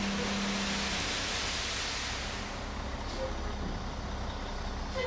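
The diesel engine of an International HX620 dump truck running steadily with a low hum. A broad hiss over it eases off about halfway through.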